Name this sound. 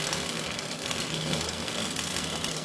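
MIG welder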